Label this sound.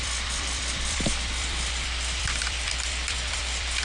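clicks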